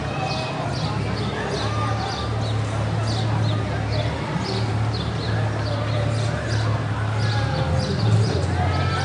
Rue Lafayette, Toulouse, France - Toulouse Street
Ambience street
Captation : ZOOMH4n